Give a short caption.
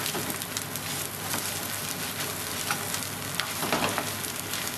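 Fried rice sizzling in a frying pan while a spatula stirs and turns it, with frequent short scrapes and taps of the spatula against the pan over a steady sizzle.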